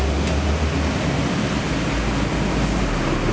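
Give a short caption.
Kobelco SK200 excavator's diesel engine running steadily, mixed with heavy wind buffeting the microphone.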